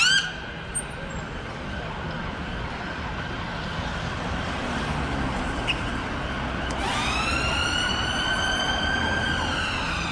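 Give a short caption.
Emergency vehicle siren wailing over steady street noise.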